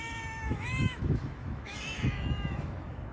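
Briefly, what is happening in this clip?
Grey tabby cat meowing repeatedly.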